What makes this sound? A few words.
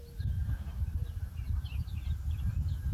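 birds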